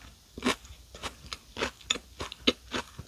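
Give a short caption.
Eating a lettuce-filled club sandwich of soft bread and crisp lettuce.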